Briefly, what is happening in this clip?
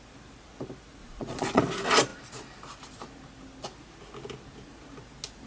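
3D-printed plastic parts being pressed together and slid by hand against each other and the wooden bench.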